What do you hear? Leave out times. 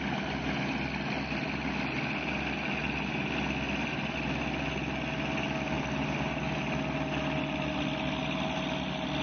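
Farm tractor on rear half-tracks, its diesel engine running steadily under load as it pushes mud with a front blade through a flooded paddy.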